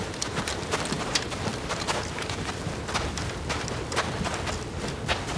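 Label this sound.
footsteps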